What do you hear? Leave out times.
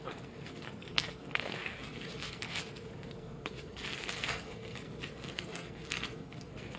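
Plastic shrink wrap being pulled and peeled off a laptop's cardboard box, crinkling and crackling irregularly, with scattered sharp clicks and taps as the box is handled.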